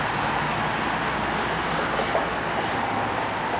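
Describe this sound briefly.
Steady traffic noise from a busy multi-lane expressway heard from a high balcony: an even wash of tyre and engine sound.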